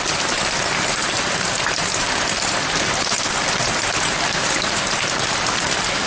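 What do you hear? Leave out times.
Steady rain falling into a shallow puddle on grass: a dense, even patter of drops, with a few louder individual drops now and then.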